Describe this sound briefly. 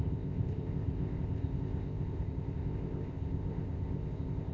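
Cabin noise inside an Airbus A320neo on approach: a steady roar of airflow and engines with a humming engine tone.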